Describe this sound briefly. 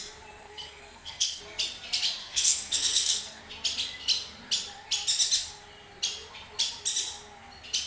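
Caged yuhina singing: quick runs of high, thin chirping notes repeated in short bursts with brief gaps between them.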